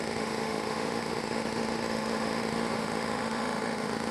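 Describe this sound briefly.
Saito FA-30 four-stroke glow model airplane engine running smoothly with its propeller, at a steady idle.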